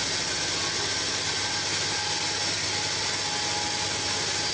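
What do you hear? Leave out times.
Sawmill bandsaw running and sawing lengthwise through a large log.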